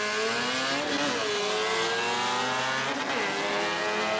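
An engine running under changing throttle, its pitch climbing and then dropping sharply about a second in and again after about three seconds.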